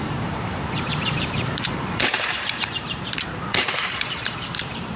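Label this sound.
BB pistol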